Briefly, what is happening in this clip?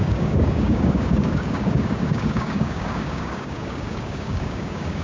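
Steady rain-like hiss with low rumbles like distant thunder.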